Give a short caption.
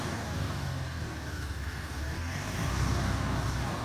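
Jeep Wrangler engine pulling in low gear as it crawls up a clay pile.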